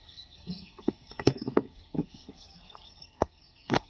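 Sharp snaps and clicks of chrysanthemum flower stems being picked by hand, a cluster about one and a half seconds in and two loud ones close together near the end, with small birds chirping faintly in the background.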